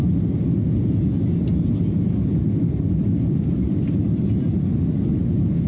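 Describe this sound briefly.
Steady low rumble of a jet airliner's engines and rushing air, heard from inside the passenger cabin during the climb.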